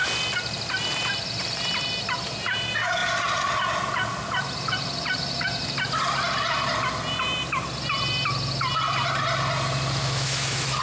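Wild turkey gobbler gobbling repeatedly in rapid runs of notes, its voice sounding hoarse, as if it is losing its voice.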